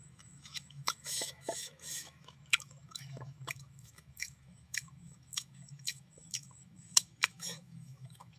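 A person chewing a mouthful of buffalo meat with the mouth open: many short, irregular wet clicks and smacks.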